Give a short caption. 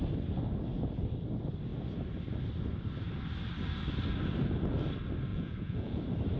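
John Deere tractor pulling a trailed mower, engine and mower running steadily with a faint high whine, under heavy wind buffeting on the microphone.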